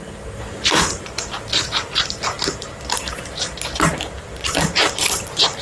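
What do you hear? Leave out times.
Hands unsealing a cardboard shipping tube: tape and the plastic end cap picked at and worked loose, making scattered scratching, crinkling and clicks.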